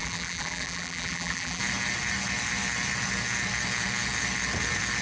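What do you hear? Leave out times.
Handheld rotary tool running steadily at high speed against the work, a high whine over a grinding hiss.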